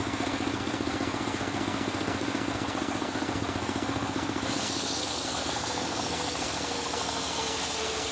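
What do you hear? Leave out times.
Engine of a portable circular sawmill running steadily.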